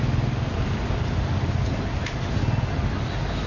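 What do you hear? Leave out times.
Street traffic noise: passing engines make a steady low rumble that swells a little now and then, with a few faint clicks over it.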